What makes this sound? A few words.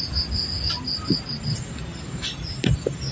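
insect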